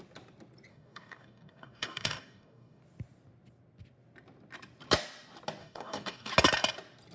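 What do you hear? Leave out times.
Hard plastic clicking and clattering as a Bruder toy garbage truck's bin lift is worked by hand, gripping and tipping small plastic wheelie bins. The clicks come irregularly.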